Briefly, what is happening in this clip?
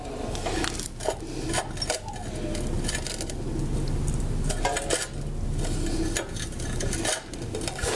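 Steel frame stock clanking and scraping as it is handled and clamped at a metal-cutting chop saw: a run of irregular metallic clinks and knocks.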